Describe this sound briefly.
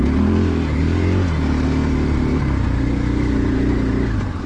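2021 KTM 500 EXC-F's single-cylinder four-stroke engine, heard close up from on the bike, revving up and down over and over as the throttle is worked.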